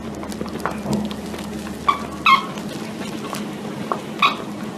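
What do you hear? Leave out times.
Great Pyrenees puppy chewing and tugging a plush toy.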